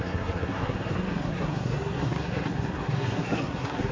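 Moving vehicle heard from on board: a steady low road and engine rumble, with a brief beep at the very start.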